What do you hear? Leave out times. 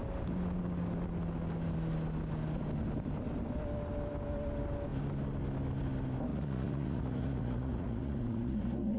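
Kawasaki Ninja 1000SX's inline-four engine heard on board at highway speed, its pitch climbing slowly under acceleration.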